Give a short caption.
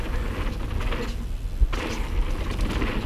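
Wind rumbling over a helmet- or bike-mounted action camera's microphone and mountain bike tyres rolling fast on packed dirt, with a few sharp knocks from the bike. The rough tyre noise thins out briefly several times.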